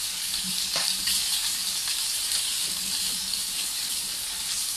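Striper fillet and potatoes frying in oil and butter in a pan: a steady sizzle, with a light click about a second in.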